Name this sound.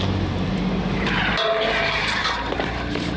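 scooter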